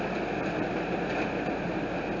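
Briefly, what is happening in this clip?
Heavy rain pouring steadily, a dense even hiss with scattered small ticks of drops striking.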